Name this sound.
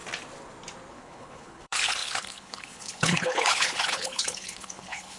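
octopus handling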